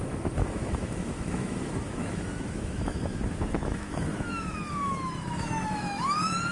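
An emergency vehicle's siren wailing, coming in about halfway and growing louder, its pitch sweeping down and then climbing again near the end. Underneath runs the steady sound of the Vespa scooter's engine and wind on the microphone.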